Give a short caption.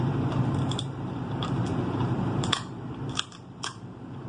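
Crab leg shells cracking and snapping as they are broken open and bitten.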